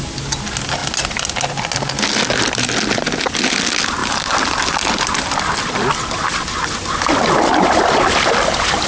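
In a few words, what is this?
canoe paddle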